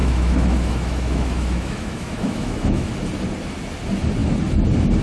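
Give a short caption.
Thunder and steady rain.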